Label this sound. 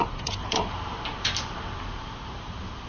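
torque wrench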